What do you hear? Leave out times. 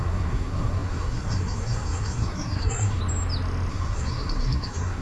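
A narrowboat's diesel engine running steadily under way, a low drone. Birds sing over it.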